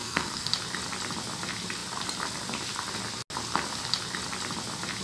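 A rice-and-bread vada deep-frying in hot oil in a pan: a steady sizzle dotted with many small crackles and pops, broken by a brief gap about three seconds in.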